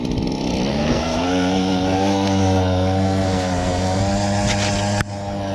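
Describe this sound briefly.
Powered ice auger drilling through lake ice.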